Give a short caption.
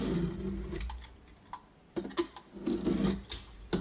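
Utility knife blade scraping caked-up grime out of a laminate countertop seam, in a few short strokes with small ticks between them.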